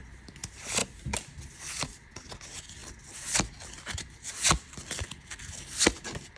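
A stack of Pokémon trading cards being handled and sorted, with card sliding against card. The result is soft, irregular flicks and snaps of card edges, about one every second or so.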